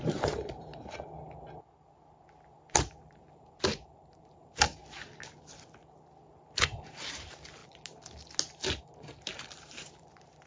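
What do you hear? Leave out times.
Thick slime being kneaded and squeezed by hand.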